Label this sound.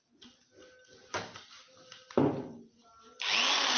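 electric drill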